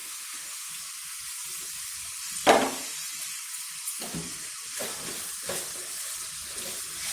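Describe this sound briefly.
Chopped onions frying in hot oil in a nonstick pan, a steady sizzling hiss.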